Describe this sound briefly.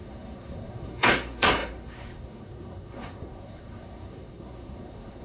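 Scattered clinks and knocks of small ceramic cups holding water, and a plastic pocket pH/TDS meter, being handled and set down on a tray. About a dozen short separate sounds.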